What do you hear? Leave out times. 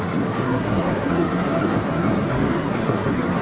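Remanufactured Kinetic pipe organ blower, driven by a 30-horsepower electric motor, running at speed: a loud, steady rush of air with a faint thin high tone that comes and goes. It runs smoothly with its intakes open and outlets throttled back, which the owner takes as a fully successful test.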